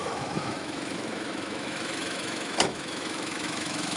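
Nissan TD27ETi 2.7-litre four-cylinder turbo diesel idling steadily. A single sharp knock about two and a half seconds in.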